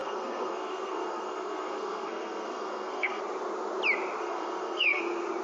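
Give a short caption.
A steady low buzzing drone.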